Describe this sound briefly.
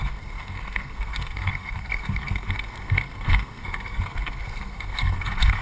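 Mountain bike jolting and rattling down rocky singletrack: steady wind rush on the microphone with irregular knocks, clatters and low thumps from the bike hitting rocks.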